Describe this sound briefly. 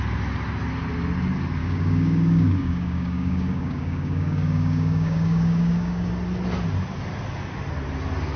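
A motor vehicle engine running.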